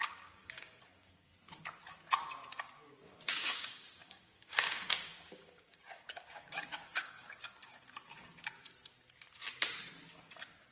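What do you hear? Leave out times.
Giant panda biting and chewing a bamboo shoot.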